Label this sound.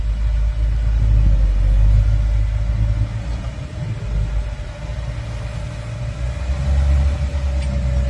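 buggy engine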